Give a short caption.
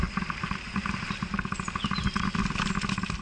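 Mountain bike riding down a rough, muddy dirt trail.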